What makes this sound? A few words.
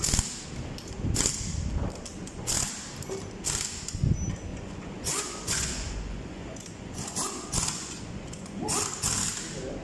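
ratchet wrench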